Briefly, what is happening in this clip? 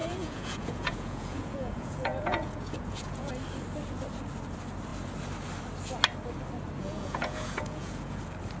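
Steel stock lug wrench fitted onto a car's wheel bolts and turned to loosen them: scattered sharp metallic clicks over a steady low rumble.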